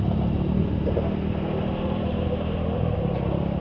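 A quad's engine idling steadily at low revs.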